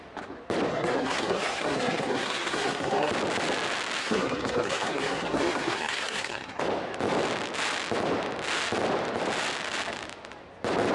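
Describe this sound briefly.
Consumer fireworks bursting overhead in a rapid, almost unbroken barrage of bangs and crackles, dipping briefly a few times before each new volley starts.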